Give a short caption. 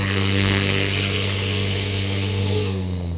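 Quick Japan EP8 v2 EX electric 500-size RC helicopter on a 6-cell battery.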